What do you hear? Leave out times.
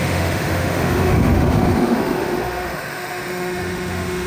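MTU DS180 diesel generator set running steadily, its John Deere 6068HFG85 inline six-cylinder diesel engine giving an even hum.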